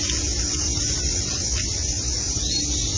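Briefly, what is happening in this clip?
Steady outdoor background noise: an even hiss with a low rumble and a faint steady hum, broken only by a few faint ticks.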